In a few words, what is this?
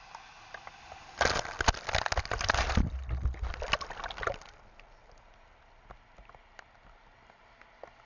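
splashing water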